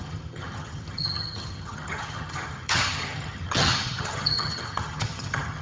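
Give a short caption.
Table tennis rally: the celluloid-type ball clicks off the paddles and the table in quick succession.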